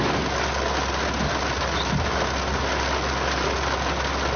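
Heavy rain falling on the truck's roof and windshield, heard from inside the cab, a steady hiss over a low hum. A soft knock about two seconds in.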